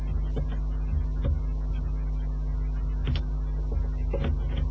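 Steady electrical mains hum on the nest-box camera's audio line, with a few faint, scattered clicks and taps over it.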